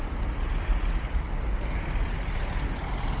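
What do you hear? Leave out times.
City street traffic.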